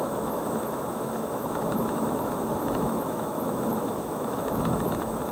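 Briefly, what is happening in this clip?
Car driving along a road: steady road and engine noise.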